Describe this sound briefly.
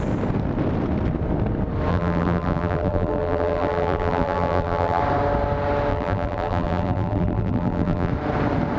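Propeller engine of a tethered Fly By Wire craft running hard under a heavy rush of wind on the microphone.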